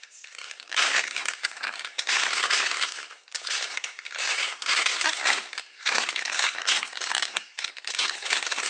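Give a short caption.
Plastic bag of frozen buttermilk biscuits crinkling and rustling in irregular bursts as it is handled.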